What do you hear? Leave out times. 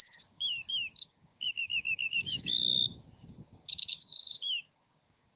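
A pipit singing: a string of varied high phrases.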